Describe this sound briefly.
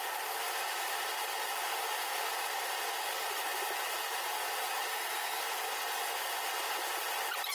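Dremel-type rotary tool running steadily at a middling speed setting, its fine rubberized abrasive bit polishing carbon buildup off an aluminium cylinder head's combustion chambers.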